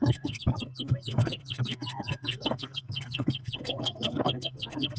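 Small knife cutting yardlong beans held in the hand, a series of irregular short crisp clicks. Birds chirp rapidly and steadily in the background, about four to five chirps a second.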